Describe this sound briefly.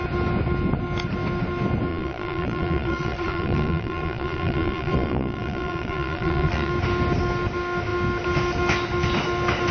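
Kintetsu 50000 series 'Shimakaze' electric limited express train approaching and passing.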